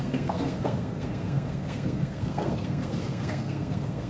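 Room noise of a large room: a steady low hum with a few faint light clicks.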